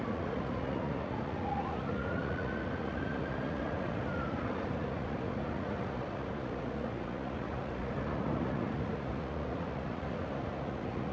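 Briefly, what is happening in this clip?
Jet airliner engines running with a loud, steady noise.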